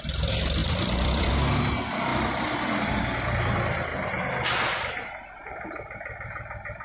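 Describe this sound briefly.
Mahindra 265 DI tractor's three-cylinder diesel engine running while working its front loader.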